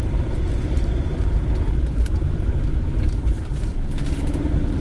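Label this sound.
motorhome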